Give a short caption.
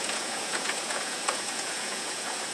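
Steady rain falling, with scattered sharp ticks of drops hitting nearby surfaces.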